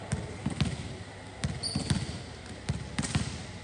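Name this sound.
thuds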